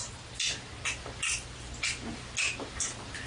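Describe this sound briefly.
Metal spoon and chopsticks clicking against ceramic bowls while two people eat: about six short, light clicks spread irregularly, over a faint low hum.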